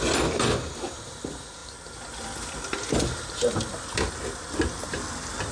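Thick masala sizzling gently in a pot while a silicone spatula stirs and scrapes it, with sharp knocks of utensil against pot: two loud ones about half a second in, then several lighter ones a couple of seconds later.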